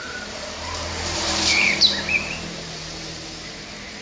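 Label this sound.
bulbul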